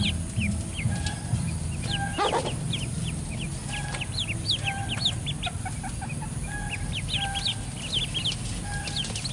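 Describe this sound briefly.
Baby ducklings peeping: many short, high-pitched cheeps in quick runs.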